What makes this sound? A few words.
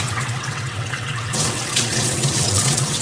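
water tap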